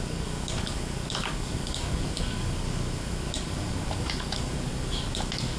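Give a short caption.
Sparse, irregular computer keyboard and mouse clicks over a faint low steady hum.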